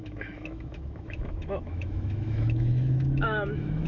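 Car engine and road noise heard from inside the cabin, the engine note rising steadily in pitch and growing louder as the car accelerates.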